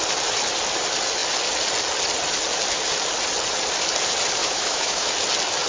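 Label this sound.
rain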